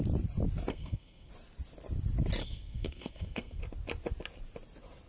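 Hand screwdriver turning a screw through a metal latch into a wooden cabinet door. There is low rubbing and grinding noise for about the first second and again a little after two seconds, with scattered sharp clicks and taps.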